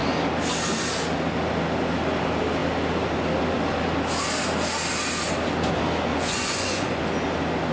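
Vertical twin-spindle CNC lathe machining a metal flange: a steady machine drone and rough cutting noise, with several short bursts of high hiss.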